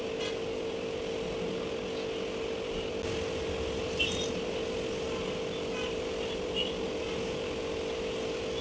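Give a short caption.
A steady background hum, with a few light clicks and taps as stiff white craft-board panels and a small plastic glue bottle are handled and pressed together.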